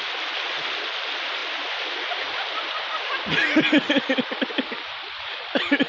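A steady rushing noise throughout, with two short bursts of a person's voice, quick choppy sounds about halfway through and again near the end.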